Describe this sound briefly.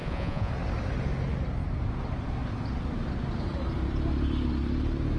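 Street traffic: cars and taxis driving slowly past with their engines running, a steady low hum.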